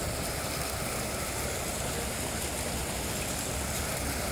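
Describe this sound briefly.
Steady splashing and rushing of several fountain jets falling back into a pool.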